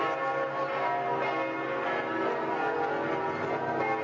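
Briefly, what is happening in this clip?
The tower bells of St Mark's Campanile ringing together in a continuous peal, many overlapping bell tones sounding at once without a break.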